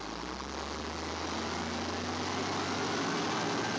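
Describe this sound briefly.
Diesel engine of a three-axle all-terrain mobile crane working hard as it drives through deep mud.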